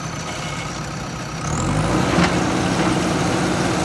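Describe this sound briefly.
JCB 3DX backhoe loader's diesel engine running as the backhoe arm digs.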